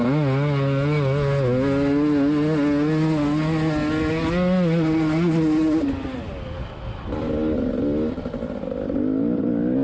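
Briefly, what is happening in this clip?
Two-stroke motocross bike engine heard from an onboard camera, revving up and down hard through the gears.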